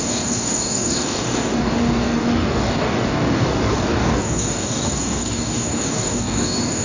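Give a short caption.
N700A Shinkansen train pulling into the station, its cars running past with a steady rush of wheel and running noise.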